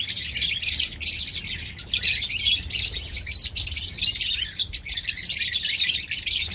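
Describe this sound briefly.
A flock of lovebirds chirping and chattering continuously: a dense, high-pitched twittering of many birds at once, with no pauses.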